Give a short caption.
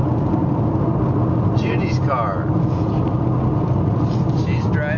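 Steady road and engine rumble inside the cabin of a car driving on a highway.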